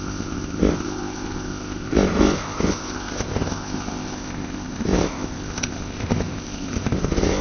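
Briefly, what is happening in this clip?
Trials motorcycle engine idling with repeated throttle blips.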